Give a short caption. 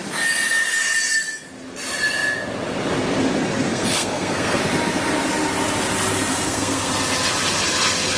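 Freight train's tank cars rolling across a steel trestle: a steady rumble and clatter of wheels on the rails.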